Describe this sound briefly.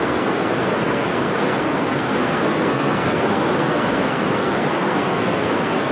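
Low surf breaking and washing over a flat sandy beach.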